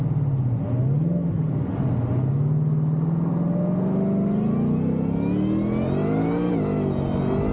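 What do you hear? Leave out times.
Whipple-supercharged 5.0 Coyote V8 of an S650 Mustang GT running through its MBRP cat-back exhaust while driving.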